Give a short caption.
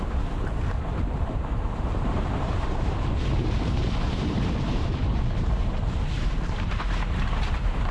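A moving car's road noise, with wind buffeting a microphone held out of the window.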